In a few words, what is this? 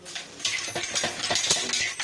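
cooking pot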